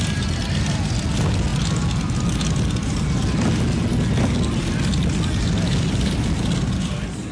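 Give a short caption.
Loud, steady low rumble of motorcycle engines running, with voices underneath.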